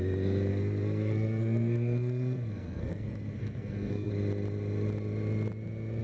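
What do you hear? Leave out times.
Kawasaki Ninja ZX-6R's inline-four engine running under way.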